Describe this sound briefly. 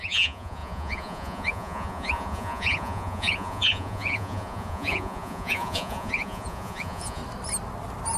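Budgerigar chick begging for food: short high chirps repeating all through.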